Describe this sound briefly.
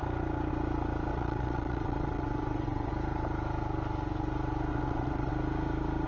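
2020 Royal Enfield Himalayan's 411 cc single-cylinder engine running steadily as the motorcycle rides along a dirt trail, heard through the rider's helmet mic.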